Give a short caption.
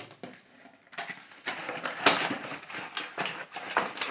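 Cardboard packaging being handled.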